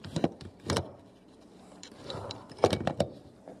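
A few scattered light clicks and taps between quiet stretches.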